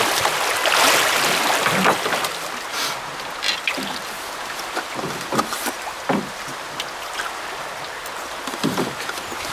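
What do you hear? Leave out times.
River water rushing and splashing around a drifting boat's hull, with many small crackling splashes and knocks.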